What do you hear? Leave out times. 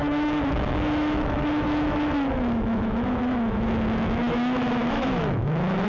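OVERMAX X-Bee Drone 8.0 quadcopter's motors and propellers buzzing loudly as picked up by its onboard camera microphone, over a steady rush of wind noise.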